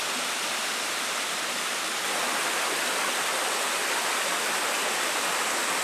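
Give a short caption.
Steady rush of a bush creek's running water and small falls over sandstone rock pools.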